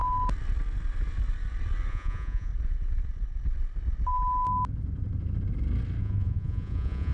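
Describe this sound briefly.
Bajaj Pulsar NS200's single-cylinder engine running under way, with heavy wind rumble on the bike-mounted microphone.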